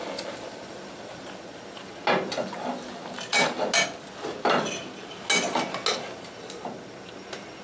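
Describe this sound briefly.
Metal spoon stirring food in a glass saucepan, clinking against the glass now and then. The clinks are scattered and irregular, some in quick pairs.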